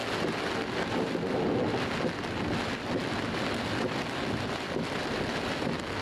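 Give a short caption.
Heavy rain pelting a car's windscreen and roof, a dense, steady patter of countless drops heard from inside the car.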